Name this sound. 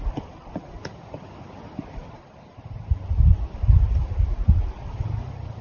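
wind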